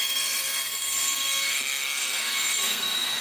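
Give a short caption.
Spindle moulder (wood shaper) cutter head spinning with a steady high whine.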